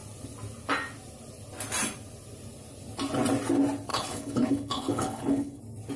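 A spoon stirring vegetables in a metal pressure cooker pot, knocking and scraping against its sides: two single knocks, then from about three seconds in a quicker run of clanks and scrapes.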